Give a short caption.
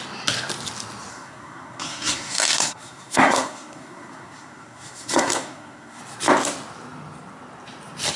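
Blunt kitchen knife chopping vegetables on a wooden chopping board: irregular, separate knocks and scrapes of the blade against the board.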